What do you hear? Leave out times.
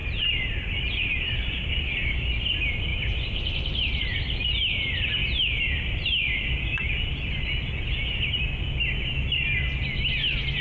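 Dawn chorus of songbirds: many overlapping quick chirps and falling whistles.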